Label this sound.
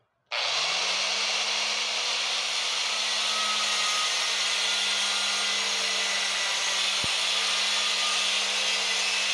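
angle grinder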